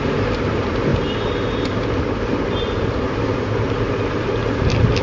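Steady low background rumble with a hum, with a few faint clicks near the end.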